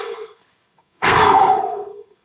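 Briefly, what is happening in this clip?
A man takes a deep audible breath in through the mouth.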